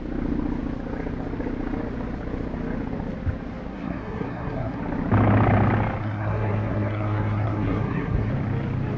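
Propeller biplane's piston engine droning steadily in flight, with a brief louder surge a little past halfway, on an old film soundtrack.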